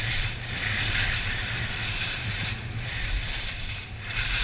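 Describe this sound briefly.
Alpine skis carving down a piste, the edges hissing and scraping over the snow in surges that come and go with the turns, over a steady rumble of wind on the microphone.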